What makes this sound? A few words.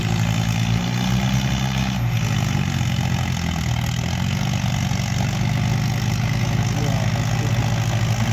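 tractor engine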